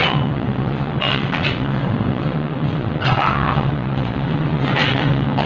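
Short metallic clinks and clatters, about five of them a second or so apart, some with a brief ringing tone, over a faint low hum.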